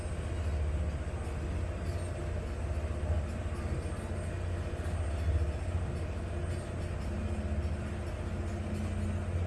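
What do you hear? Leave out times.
Steady low drone of a Venetian water bus's diesel engine, heard from its open rear deck, with an even hiss of wind and water over it.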